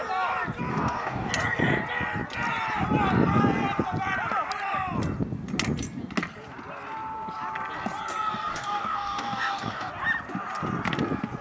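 Many re-enactors in a mêlée shout and yell, with the sharp clacks of weapons striking shields and poles. A few longer held cries come after the middle.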